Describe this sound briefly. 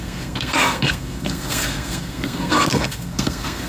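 Fleece strips rustling and scraping over a cutting mat as hands weave and pull a square knot tight.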